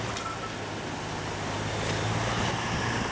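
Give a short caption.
Road traffic on a town street: cars, a van and a city bus driving past, a steady wash of engine and tyre noise.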